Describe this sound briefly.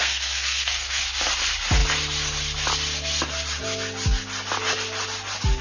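Hand sanding of a painted bicycle frame with a sanding block: rapid back-and-forth scraping strokes, taking down the old red paint.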